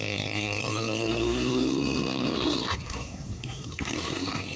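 A person making a buzzing engine noise with their voice, a drawn-out 'brrr' for a toy tractor being pushed through sand; the pitch sags and it stops just under three seconds in with a sharp click, and a new one starts at the very end.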